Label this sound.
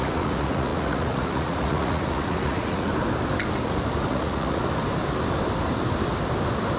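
stream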